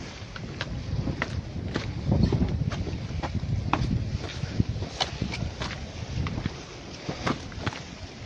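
Footsteps on a dirt and stone path, sharp steps about two a second, over a low rumble.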